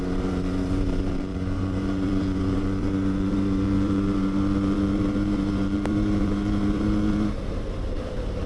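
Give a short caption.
Benelli 302R's 300 cc parallel-twin engine, heard from the bike on the move. It holds a steady note.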